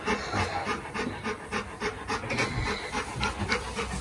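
Alaskan Malamute panting, quick and even.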